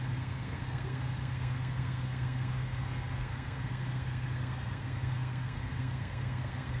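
Vehicle engine idling, a steady low hum that holds even throughout.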